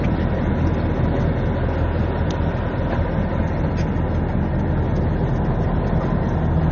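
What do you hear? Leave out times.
Fishing boat's engine running steadily, a low even hum with a wash of wind and water noise over it.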